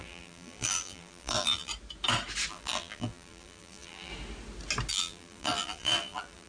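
Light metallic clinks and taps of a long Allen wrench on the steel screws and cylinder of a Husqvarna 181 chainsaw as the cylinder screws are tightened, a few sharp clicks spread irregularly, the loudest about two seconds in and near the end.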